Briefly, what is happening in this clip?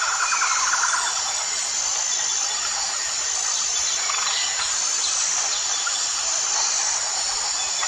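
Nature ambience: a steady, high-pitched chorus of insects such as crickets.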